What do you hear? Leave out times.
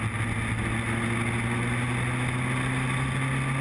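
Motorcycle engine running steadily at cruising speed with wind rush over the microphone.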